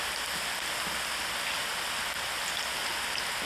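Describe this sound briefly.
Battered kakiage (carrot, onion and green pepper fritters) deep-frying in hot oil: a steady sizzle with scattered sharp pops and crackles.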